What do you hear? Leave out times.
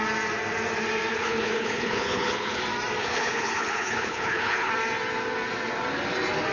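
A pack of race cars running laps on a dirt oval: many engines run together as a steady, high-pitched drone, their pitches rising and falling as the cars circle.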